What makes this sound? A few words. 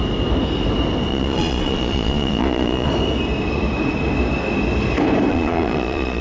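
subway train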